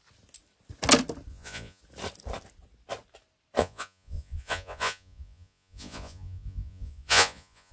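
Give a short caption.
Hand digging in dry, stony earth: a steel shovel scraping and striking into soil and gravel.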